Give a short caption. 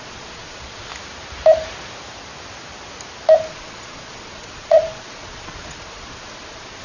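Garmin dēzl 760 LMT sat-nav giving short single key beeps as its touchscreen menu buttons are tapped.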